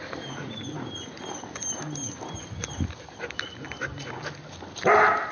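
A dog barks once, loud and sharp, about four and a half seconds in.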